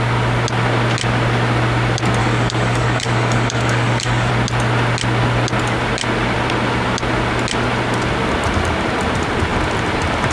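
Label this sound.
computer keyboard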